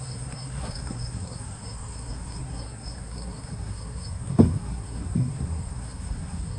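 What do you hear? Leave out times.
Honey bees buzzing around an open hive, a steady low hum.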